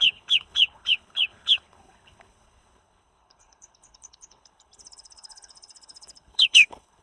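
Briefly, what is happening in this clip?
Tennessee warbler singing: repeated high, rapid trilled phrases over a steady background hiss. Later a bird gives a run of about nine loud, evenly spaced short whistled notes.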